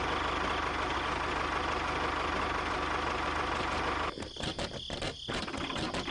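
Small electric motor and gearbox of a toy mini tractor running with a steady whine and buzz. About four seconds in it cuts off suddenly and gives way to quieter, uneven clicking and knocking.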